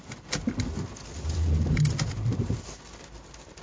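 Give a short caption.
Car windscreen wipers sweeping across the rain-wet glass.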